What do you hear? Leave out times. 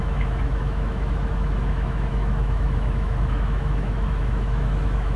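Car engine idling, heard from inside the cabin as a steady low rumble with a faint constant hum over it.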